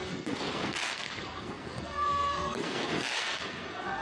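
Aerial fireworks going off. Two sharp bangs of bursting shells about two seconds apart, each followed by a hissing crackle of sparks.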